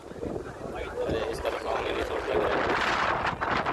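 Sea surf breaking and washing over a rock breakwater, building to a louder surge of rushing water about two and a half seconds in.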